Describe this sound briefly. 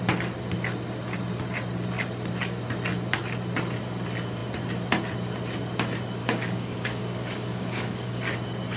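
Metal spatulas tapping, scraping and spreading ice cream across a steel cold plate: a run of irregular clicks and scrapes of blade on metal over a steady low hum.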